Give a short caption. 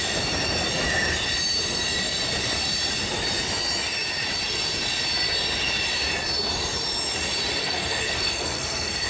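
Freight train cars rolling past on steel wheels, with several steady high-pitched tones of wheel squeal over a constant rumble.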